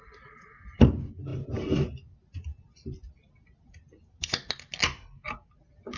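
A carbonated energy-drink can being opened: fingernail clicks and cracks from the aluminium pull tab as it is pried up, in a cluster about four seconds in and again near the end. A loud knock comes about half a second in.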